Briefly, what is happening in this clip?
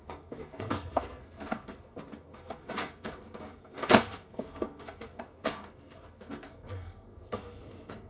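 A wooden stick knocks and scrapes against a frying pan as thick dhindo dough is stirred. The knocks are irregular.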